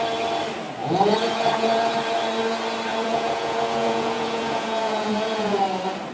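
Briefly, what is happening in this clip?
Chainsaw cutting into a log.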